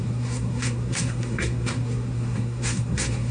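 A deck of tarot cards being shuffled by hand in an overhand shuffle: a steady run of short card slaps, about three a second, over a constant low hum.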